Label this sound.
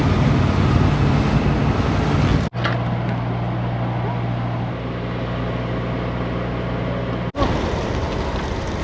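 motorcycle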